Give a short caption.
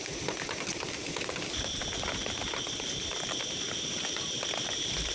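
Heavy rain falling steadily, a dense patter of countless drops.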